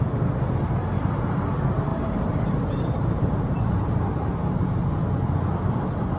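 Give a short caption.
Steady low rumble of background noise, with a few faint, short high chirps now and then.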